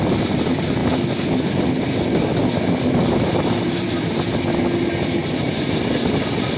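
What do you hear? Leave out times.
Passenger train in motion: a steady, loud running noise of wheels and coach with a low hum underneath.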